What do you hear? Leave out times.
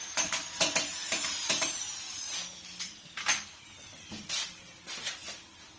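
Self-adhesive PVC interior film crackling and rustling as it is pulled and pressed by hand around the ridges of a fluted wooden panel, over a steady hiss.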